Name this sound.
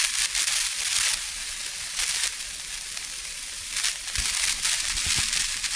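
static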